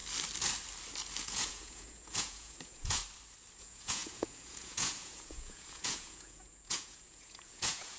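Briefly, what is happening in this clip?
Resam (iron fern) thicket being trampled underfoot.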